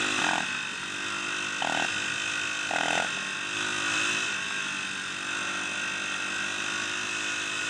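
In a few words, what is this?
motorcycle engine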